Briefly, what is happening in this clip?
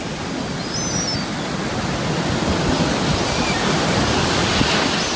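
Sea surf breaking on a sandy beach.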